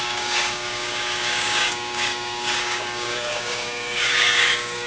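Electric hair clippers buzzing steadily while cutting a fade at the side of the head. The sound swells in several short passes as the blades run through the hair, the loudest about four seconds in.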